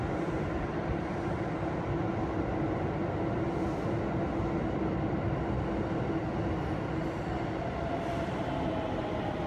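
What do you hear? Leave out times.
Keisei 3700 series electric train pulling in along the platform, with a steady rumble of wheels on the rails and a held tone.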